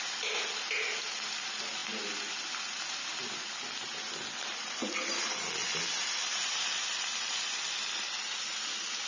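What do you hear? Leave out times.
Pork, potatoes and daikon greens sizzling steadily in a hot wok, with a few knocks and scrapes of a metal spatula stirring them.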